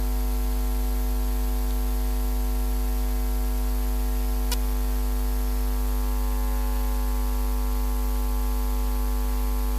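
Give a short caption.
Steady electrical mains hum on the microphone line.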